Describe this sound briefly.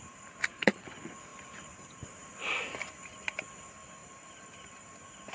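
Crickets trilling steadily in the evening.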